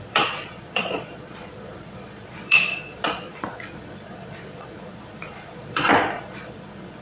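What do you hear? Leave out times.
A metal utensil clinking against a drinking glass as flour is scooped and packed into it to measure a cup, giving several sharp clinks at irregular intervals.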